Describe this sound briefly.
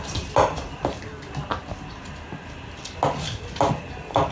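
Hanging plastic toys and links clattering against a PVC play-gym frame as Sheltie puppies bat and tug at them.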